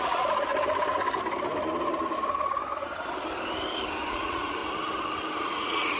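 Electric motors and gearboxes of radio-controlled scale crawler trucks whining as they drive, the pitch rising and falling with the throttle.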